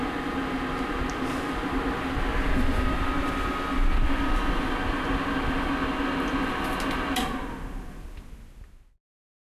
multi kitchen machine
Raw multifunction kitchen machine sound from start to finish, on/off clicks and iddle beep sound. Captured in a middle size kitchen (some reverb) with zoom H4n. Normalized/render in Reaper.